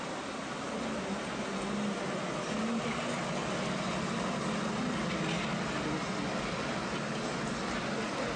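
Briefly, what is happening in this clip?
Narrow-gauge forest railway train running: a steady rumble and rattle of the locomotive-hauled cars on the 762 mm track.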